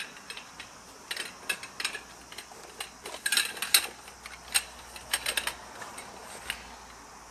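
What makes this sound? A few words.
tent poles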